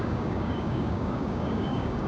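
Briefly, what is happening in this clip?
Steady background noise of a busy outdoor square at night.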